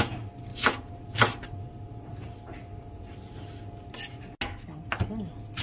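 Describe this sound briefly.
Kitchen knife slicing an onion on a wooden cutting board.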